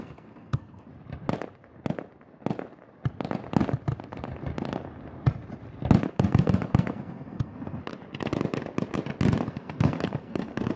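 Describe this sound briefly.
Fireworks display: aerial shells launching and bursting in sharp booms, with crackle between them.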